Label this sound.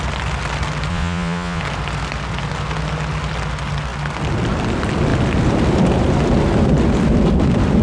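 rain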